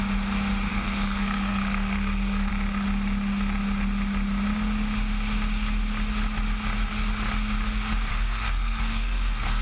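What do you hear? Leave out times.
Propeller and motor of a radio-controlled Cessna 185 floatplane model in flight, heard up close from its cowling: a steady buzzing propeller tone over rushing air.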